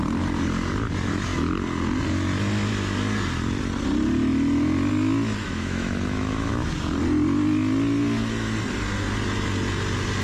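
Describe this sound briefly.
KTM enduro dirt bike engine heard from on the bike while riding a trail, its pitch rising and falling again and again as the throttle is opened and closed.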